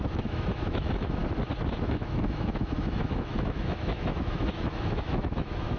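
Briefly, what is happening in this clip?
Wind rushing over an outside-mounted microphone, with the diesel engine of a Hino semi-truck pulling a wood-chip trailer running steadily underneath along with road noise, at cruising speed.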